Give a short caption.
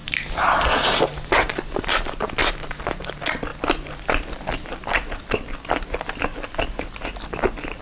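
Close-miked eating sounds from a lapel microphone: a person chewing a soft dessert, with many small clicks and snaps and a plastic spoon working in a plastic cup.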